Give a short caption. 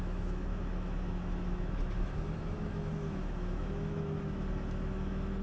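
Backhoe's diesel engine running steadily, heard from inside the cab, its pitch dipping briefly a few times.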